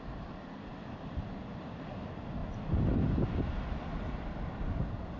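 Wind rumbling on the microphone, with a stronger gust about three seconds in.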